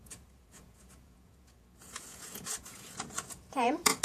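Scissors cutting paper: a few faint snips, then a steadier run of snipping from about halfway through.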